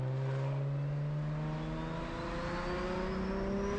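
Single-turbo BMW 335i's N54 inline-six heard from inside the cabin, pulling in gear with its pitch climbing slowly and steadily. A faint high whine rises alongside it from about halfway.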